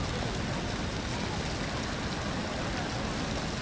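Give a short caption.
Steady heavy rain: an even, unbroken hiss.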